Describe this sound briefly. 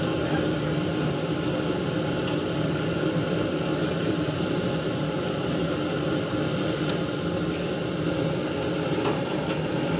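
Fish deep-frying in large woks of bubbling oil: a steady sizzling noise, with a few faint clinks.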